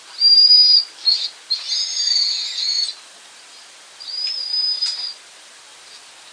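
Young puppy whining in high, thin calls, about four of them, with the longest about one and a half seconds in.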